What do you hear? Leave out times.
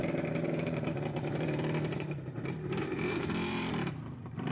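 Yamaha Banshee ATV's twin-cylinder two-stroke engine being ridden hard, revving up and falling back again and again.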